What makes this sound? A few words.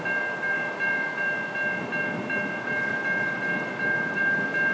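steam locomotive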